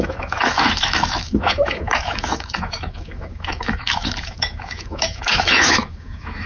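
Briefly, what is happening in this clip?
Noodles being slurped and chewed in irregular bursts, with clinks of chopsticks against a bowl.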